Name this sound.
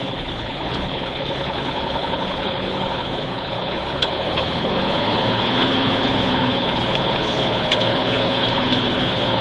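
truck engine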